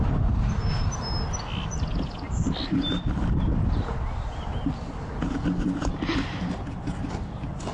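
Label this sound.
wind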